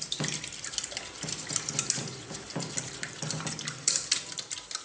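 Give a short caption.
A plastic fork whisking egg into milk in a stainless steel pot: quick, irregular taps of the fork on the pot with the liquid sloshing.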